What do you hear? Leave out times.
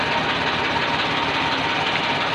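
Tractor diesel engine running steadily with a rapid, even chug, pulling a loaded trailer at walking pace.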